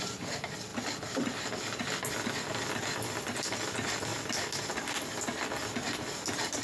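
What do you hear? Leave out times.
A thin stream of water splashing and trickling onto a metal baking tray, pushed out of a plastic bottle dispenser by air pressure from a hand tyre pump.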